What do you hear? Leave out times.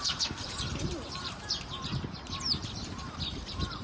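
Birds chirping over and over, many short high calls scattered throughout, with a few brief sharp clicks.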